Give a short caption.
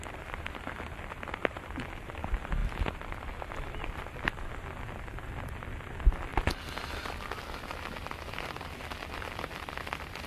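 Steady rain falling on the standing water of a flooded rice field.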